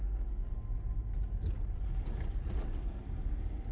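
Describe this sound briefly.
Car driving on an unpaved dirt road, heard from inside the cabin: a steady low rumble of engine and tyres, with a few faint clicks and rattles.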